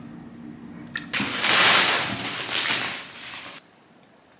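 Food-prep noise at a ceramic mixing bowl of egg mixture: a short click just after a second in, then about two and a half seconds of hissy mixing and pouring noise that cuts off abruptly.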